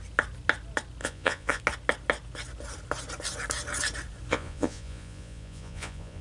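A stir stick knocking and scraping against the side of a bowl as a thick glue and shaving-cream slime mixture is stirred. The quick knocks come about four a second, thin out and stop about four and a half seconds in.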